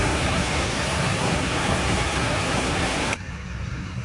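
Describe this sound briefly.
Heavy rain pouring and splattering on a wall top close by.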